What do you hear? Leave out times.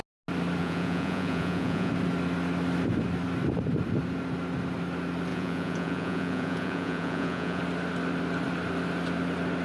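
A motor running steadily, a low hum with a few constant tones over a wash of noise.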